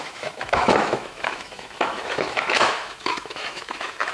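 Cardboard packaging handled: a white cardboard box slid and lifted out of a shipping carton, with scraping, rustling and a few sharp light knocks.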